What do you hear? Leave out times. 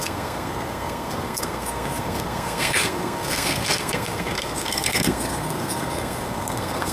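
Scissors snipping off excess string: a few quiet, scattered snips and clicks.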